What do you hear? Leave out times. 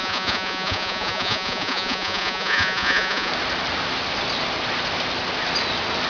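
Outdoor ambience: a steady background hiss with scattered faint bird calls and faint distant voices. A low steady hum runs underneath.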